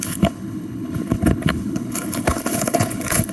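Plastic packaging on a DVD box set crinkling and crackling under the fingers, in scattered light clicks, with one sharper tick about two-thirds of the way through.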